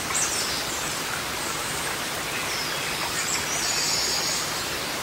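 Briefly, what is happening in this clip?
Forest ambience: a steady hiss like running water or light rain, with birds calling at intervals, short high chirps and a few quick trills.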